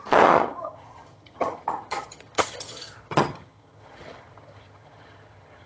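One loud gunshot from a rifle fired into the air, with a short ringing tail, followed over the next couple of seconds by a run of short, sharp knocks and clatters.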